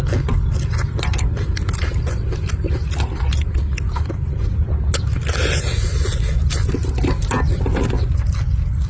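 Close-up eating of crispy deep-fried chicken: biting into and tearing the crunchy fried skin and chewing, heard as a rapid scatter of small crackling crunches with one sharp, louder snap about seven seconds in. A steady low rumble runs underneath.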